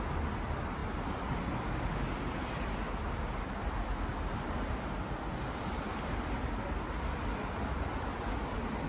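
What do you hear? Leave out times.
City street traffic: cars and other vehicles passing steadily.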